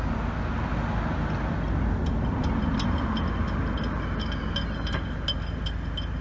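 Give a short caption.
Outdoor harbour ambience: a steady low rumble with a light hiss.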